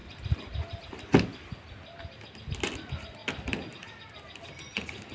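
Cardboard shipping box being handled and its packing tape cut and picked open: a string of sharp scrapes, taps and knocks, the loudest about one and a half seconds in.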